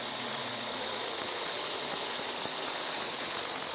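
Ryobi HP impact driver running under heavy load, driving an 8-inch TimberLOK screw into a wooden log. The sound is steady and dips slightly in level near the end.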